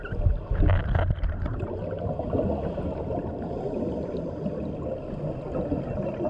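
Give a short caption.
Scuba diver's exhaled bubbles gurgling out of the regulator, heard underwater through a camera housing over a steady muffled rushing. Two louder bursts of bubbles.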